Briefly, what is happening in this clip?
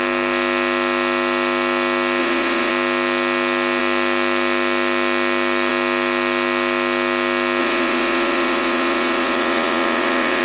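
Steady electrical mains hum: a buzz made of many fixed, unchanging tones.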